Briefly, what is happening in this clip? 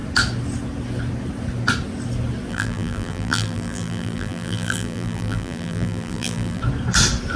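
Guided KME sharpener working a 3-micron (6,000 grit) stone along a paring knife's edge.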